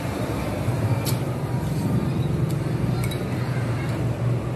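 Steady low rumble of road traffic, with a few light clinks of forks and spoons against ceramic noodle bowls.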